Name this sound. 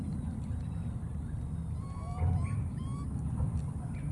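animal calls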